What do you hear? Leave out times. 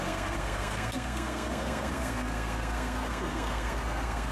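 Heavy diesel trucks, a Hino and a hot-asphalt tanker, rumbling past close by at crawling speed over a potholed road, their engine note rising and falling as they work through the ruts.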